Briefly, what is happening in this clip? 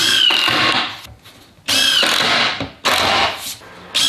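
Cordless impact driver driving screws into an MDF template.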